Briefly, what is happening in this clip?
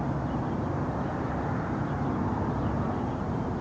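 Diesel locomotives idling: a steady low rumble with a faint hum, unchanging throughout.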